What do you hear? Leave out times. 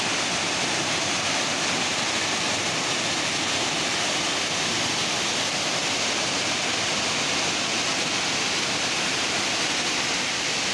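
Large waterfall: a loud, steady rush of falling water pouring into a churning river pool.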